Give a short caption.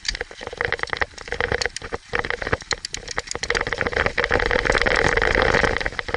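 Downhill mountain bike clattering over a rough dirt trail: a dense, irregular rattle of knocks from the chain, fork and frame over bumps, mixed with tyre noise.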